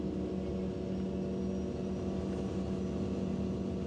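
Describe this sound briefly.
Orion VII NG hybrid bus drivetrain (Cummins ISB diesel with BAE HybriDrive electric drive) humming at a steady pitch while the bus cruises, heard from inside the passenger cabin.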